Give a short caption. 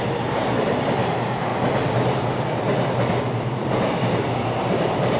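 Freight train of container flatcars approaching and passing at speed.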